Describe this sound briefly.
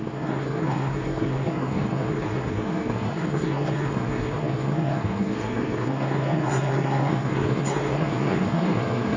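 Ruby-throated hummingbirds: short, high chip calls over a quiet background.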